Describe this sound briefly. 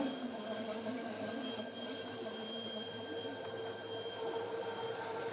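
Rhaetian Railway ABe 4/4 electric railcars on a tight curve, their wheels squealing with a steady high-pitched tone over the rolling rumble of the train. The sound fades as the train moves away.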